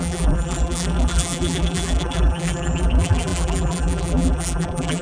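Outdoor field ambience: insects chirping in a rapid, even series for about three seconds over a steady low rumble, with two faint clicks.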